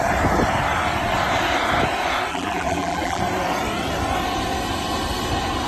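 Handheld gas blowtorch burning steadily as its flame is played on a bronze sculpture's foot, heating the metal for a chemical patina.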